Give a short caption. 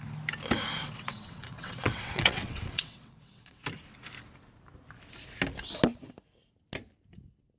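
Hard plastic trim on a Mercedes W210's door sill clicking and knocking as it is squeezed off its clips, with the rubber door weatherstrip being pulled back.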